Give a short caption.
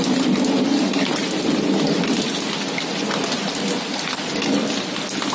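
Steady rain pattering on leaves, with many individual drops ticking sharply.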